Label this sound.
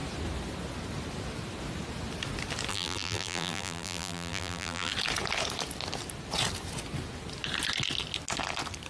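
slime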